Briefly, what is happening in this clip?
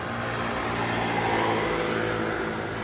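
A motorcycle passes along the road.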